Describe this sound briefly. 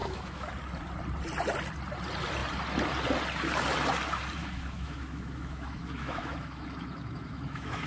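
Small waves lapping and trickling against the rocky shore, rising and falling in irregular surges, over a steady low rumble.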